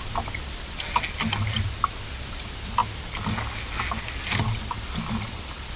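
Water lapping against an inflatable boat's hull, with irregular low knocks and faint scattered clicks.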